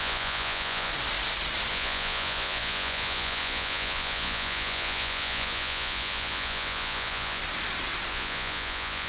Daan Park Station, Da’an Dist., Taipei City - Fountain
Fountain
Binaural recordings
Sony PCM D100+ Soundman OKM II